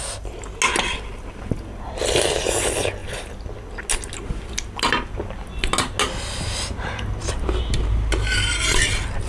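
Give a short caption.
Close-up eating of instant noodles: chewing, with short bursts of mouth noise, while a fork and spoon clink and scrape on a stainless steel plate in sharp clicks throughout.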